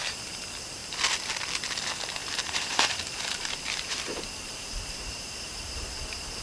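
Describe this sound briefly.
Crinkling and rustling of a plastic packet handled in short spells, with a small wood cooking fire crackling under a pan. Steady high-pitched shrilling in the background.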